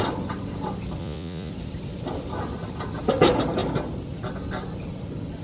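A trailer hub and brake rotor assembly being slid onto the axle spindle: short metal scrapes and knocks, with the loudest clunk a little past halfway, over a steady low background hum.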